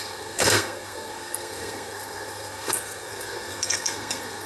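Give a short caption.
Scattered sharp clicks and taps of a metal wireless-microphone handle and small tools being handled on a workbench.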